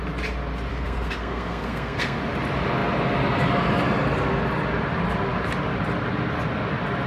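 Taiwan Railways EMU500-series electric multiple unit standing at the platform with its doors open, its equipment giving a steady hum over station ambience, louder about two and a half seconds in.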